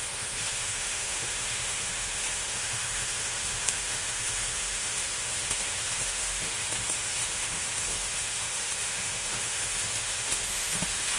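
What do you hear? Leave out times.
Steady sizzling hiss of cooking on a gas stove.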